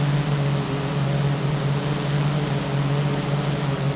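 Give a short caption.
Blade 350 QX quadcopter's electric motors and propellers droning steadily, heard from the camera on board.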